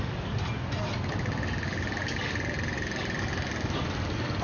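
Motorbike engine running close by, a steady low rumble, with a steady high whine for a couple of seconds in the middle.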